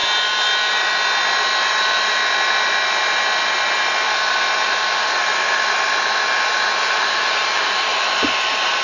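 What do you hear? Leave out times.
Electric heat gun running steadily, blowing hot air to shrink heat-shrink tubing over soldered wire joints: an even rush of air with a steady fan whine.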